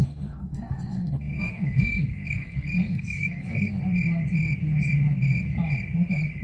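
Steady, rhythmic high-pitched chirping, about two chirps a second, starting about one and a half seconds in, over a faint wavering low sound.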